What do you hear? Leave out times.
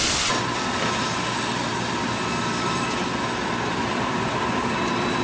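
An automated log-milling machine running.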